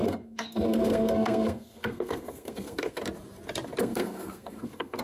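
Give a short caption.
Singer Starlet 6680 domestic sewing machine stitching a straight seam through thick dimensional fleece. It makes two short runs.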